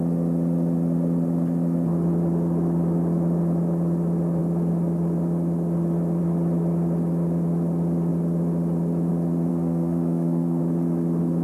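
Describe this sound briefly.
Steady cabin drone of a Beechcraft King Air 200 in cruise: its twin Pratt & Whitney PT6A turboprops and propellers giving a constant hum with several held tones.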